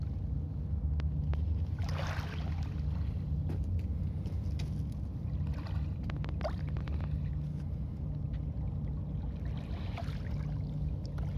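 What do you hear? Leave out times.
Small waves lapping and washing over a pebble shore in calm sea water, with a few brief splashes.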